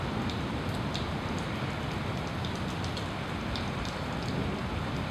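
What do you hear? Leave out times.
Steady rain falling during a thunderstorm.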